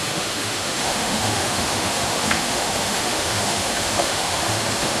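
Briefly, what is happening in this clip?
Steady rushing noise with a few light clicks.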